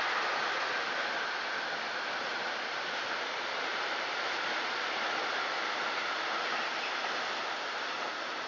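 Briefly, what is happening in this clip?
A freight train of tank wagons rolling past on the track: a steady rush of wheels on rail.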